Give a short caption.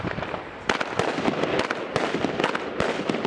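Weco "Unforgettable" consumer firework battery firing: a fast, near-continuous string of shots and bangs mixed with dense crackling.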